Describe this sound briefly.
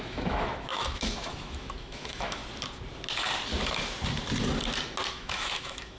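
Clear plastic clamshell wax-melt molds being pulled apart and set down on a stone countertop: a quick irregular run of light plastic clicks and clacks with crinkling in between.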